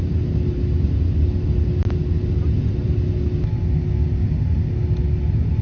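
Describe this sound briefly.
Jet airliner engine noise heard from inside the cabin.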